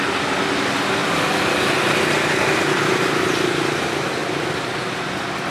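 A motor vehicle passing by: engine hum and road noise swell to a peak about halfway through and then fade. A single sharp click comes near the end.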